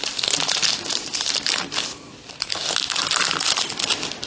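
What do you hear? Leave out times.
Crinkle film (knisperfolie) crackling as it is crumpled and pushed into a crocheted pouch to make a baby's crinkle toy. The crackling is dense and irregular.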